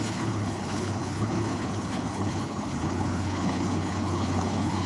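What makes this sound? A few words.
UTV engine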